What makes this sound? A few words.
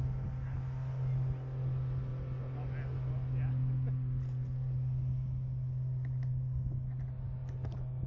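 boat motor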